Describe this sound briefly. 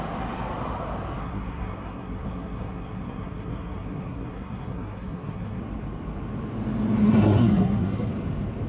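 Steady road and engine noise heard from inside a moving car.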